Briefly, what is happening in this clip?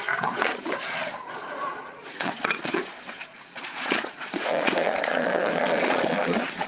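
Bull elephant seals bellowing at each other in a territorial fight over mates.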